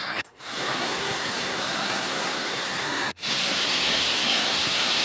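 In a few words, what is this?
river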